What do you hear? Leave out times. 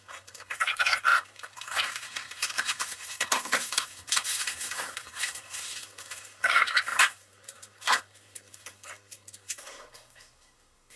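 Recessed light fixture parts being handled and unpacked.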